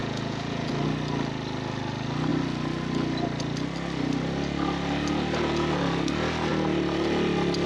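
Motorcycle engine running under way on a rough off-road track, its note wavering up and down and rising somewhat past the middle, with occasional faint clicks and rattles.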